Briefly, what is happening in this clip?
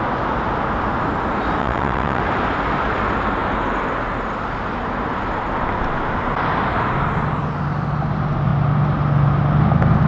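Road traffic going by: a steady wash of tyre and engine noise that swells and fades.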